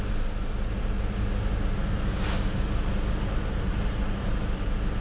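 Cab interior of a 1977 Dodge D200 pickup on the move while towing a loaded trailer. Its stock 318 V8 with a two-barrel carburettor runs steadily under load over a constant road and drivetrain drone. A short hiss comes about two and a half seconds in.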